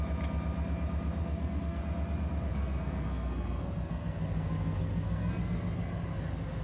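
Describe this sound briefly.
CSX diesel locomotive 6432's engine running with a fast, even low beat as it creeps along the track, with a high whine that slowly falls in pitch.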